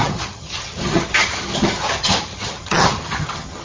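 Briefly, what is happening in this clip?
Sheets of paper rustling and being shuffled by hand.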